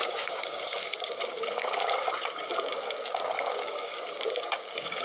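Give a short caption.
Underwater ambience picked up by the camera.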